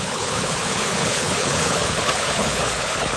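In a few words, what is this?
off-road vehicle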